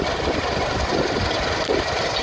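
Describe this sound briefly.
Class 31 diesel locomotive 31601 moving slowly light engine, its English Electric diesel engine giving a steady low rumble, with occasional knocks and faint squeals from the wheels on the track.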